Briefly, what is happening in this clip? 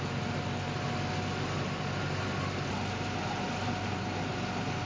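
Heavy construction machinery running steadily on a dam drilling and grouting site.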